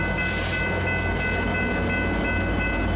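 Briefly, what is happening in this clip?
Amtrak San Joaquins bilevel passenger cars rolling past over a grade crossing, wheels rumbling and clicking on the rails. The crossing's warning bells ring steadily over the train noise.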